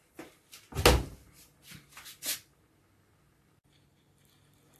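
A few short knocks and clatters of cookware being handled, the loudest about a second in, then quiet with a faint low hum.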